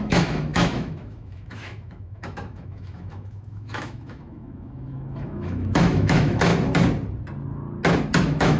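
A hammer striking a screwdriver driven into a vending machine's door lock, to knock loose a piece of the lock cylinder still stuck in the door. Four sharp strikes come quickly at the start, then a few light taps, then two more quick runs of about four strikes near the end.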